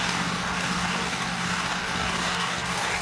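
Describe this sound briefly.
1964 Deutz D15's air-cooled single-cylinder diesel engine running steadily while pulling a plough.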